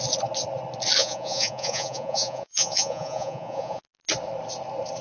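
Trading cards being handled: short scratching and sliding strokes of card stock, with a couple of sharper clicks, over a faint steady hum.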